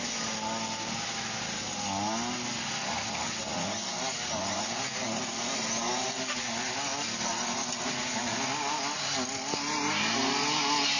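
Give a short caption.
Petrol brush cutter running under load as it cuts roadside grass, its engine pitch wavering up and down as the operator works the throttle through the weeds.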